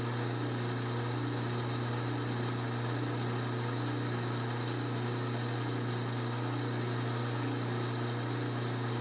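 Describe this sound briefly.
12-inch Atlas metal lathe running steadily with a constant hum, its spindle turning a short steel set screw in a collet while it is faced down to length.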